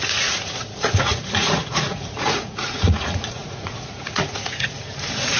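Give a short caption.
Gloved hands squishing wet paste and squeezing a paste-soaked sponge: irregular wet squelching and crackling.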